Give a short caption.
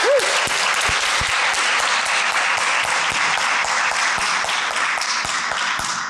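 Audience applauding after a poetry reading.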